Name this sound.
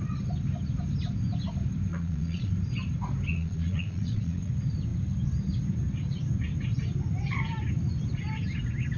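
birds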